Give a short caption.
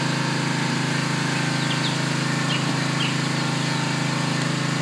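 A steady low machine hum that does not change.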